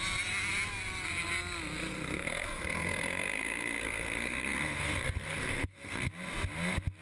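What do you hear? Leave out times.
Motocross dirt bike engine heard from on board, revving up and down as the rider works the throttle around the track. The sound drops off sharply several times, as when the throttle is chopped.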